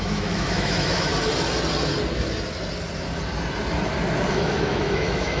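Steady engine rumble with a hiss of noise over it, even and unbroken.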